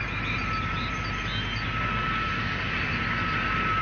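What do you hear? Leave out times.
Steam train running.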